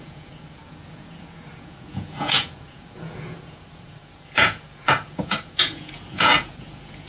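Metal spoon clicking and scraping against a glass mixing bowl and a baking pan while dough is scooped and pressed into the pan's cups: one sharp click about two and a half seconds in, then a quick run of clicks between about four and a half and six and a half seconds in.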